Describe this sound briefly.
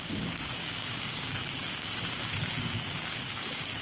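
Heavy rain falling steadily, a dense even hiss of drops.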